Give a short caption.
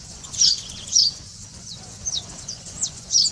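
Saffron finch chirping.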